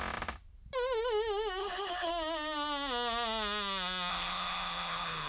Sound effects > Objects / House appliances
Creaky door
Wooden door creak, recorded with no processing using a Sennheiser Shotgun MKH. could be good for some Halloween fun!